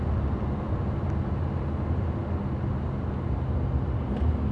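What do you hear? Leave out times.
In-cabin sound of a 1977 Triumph Dolomite 1850 HL on the move: its 1,854 cc slant-four engine running steadily under the low rumble of road and tyre noise.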